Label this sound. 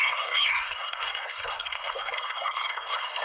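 leafbird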